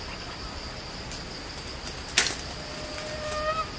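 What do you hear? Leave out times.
Insects droning steadily at a high pitch in forest.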